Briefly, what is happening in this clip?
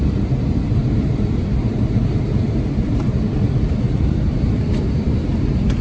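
Steady low cabin rumble inside an Airbus A350-900 as it taxis, its Rolls-Royce Trent XWB engines at low taxi thrust.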